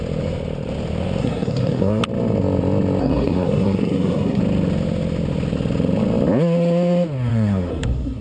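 Dirt bike engine pulling at low, uneven revs while climbing a steep snowy slope. One sharp knock about one and a half seconds in. Near the end the revs jump suddenly, hold for under a second, then fall away.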